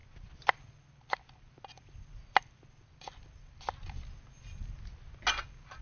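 Kitchen knife slicing garlic cloves on a thick round wooden chopping block: a series of sharp, irregular knocks as the blade goes through each clove and strikes the wood, roughly one every half second to second.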